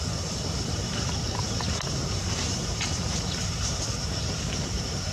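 Outdoor ambience: a steady high-pitched insect drone over a low rumble, broken by one sharp click about two seconds in and a fainter click a second later.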